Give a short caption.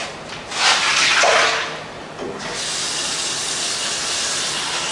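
Kitchen sink tap running with water splashing as things are washed under it.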